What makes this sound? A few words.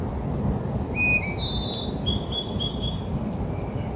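squirrel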